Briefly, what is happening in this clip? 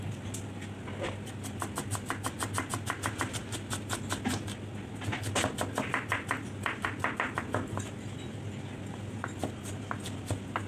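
Chef's knife chopping an onion on a plastic cutting board.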